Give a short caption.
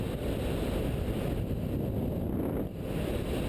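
Wind rushing over the camera microphone on a fast downhill ride, a loud, steady rumbling noise heavy in the low end, with a few brief dips.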